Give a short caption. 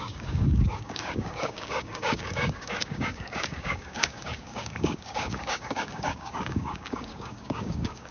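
Pit bull dogs panting as they move about.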